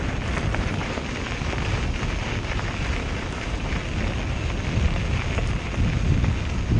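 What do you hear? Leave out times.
Mountain bike rolling fast downhill on a gravel track.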